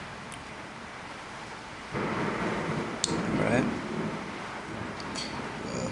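Rumbling rush of handling noise on a handheld camera's microphone, starting a little over one and a half seconds in, with a sharp click and a brief mumble in the middle. Before it there is a steady low hiss.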